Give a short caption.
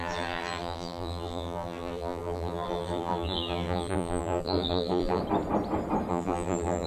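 GWR Modified Hall 4-6-0 steam locomotive 6990 working a train.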